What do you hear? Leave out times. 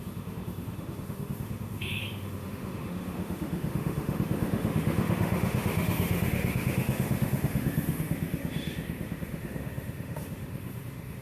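Engine of a passing motor vehicle.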